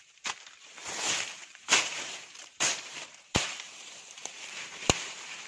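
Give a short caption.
Dry leaf litter and twigs crackling and rustling close by in irregular swells, with many sharp snaps and clicks.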